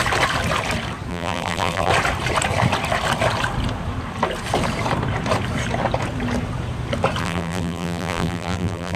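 A pug pawing at the water in a plastic tub, with irregular splashes and sloshes as its front paws dig at floating toys.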